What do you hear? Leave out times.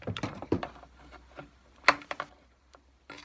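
Scattered clicks and knocks of a Stihl MS390 chainsaw's plastic housing being handled and shifted on a wooden workbench.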